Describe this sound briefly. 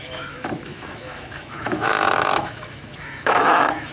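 Plastic pipe being worked down a borehole, rasping against it in three short scraping bursts, the last the loudest.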